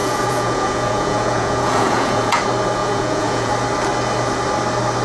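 Steady hum of a fiber laser marking machine running, with one sharp click about two and a half seconds in.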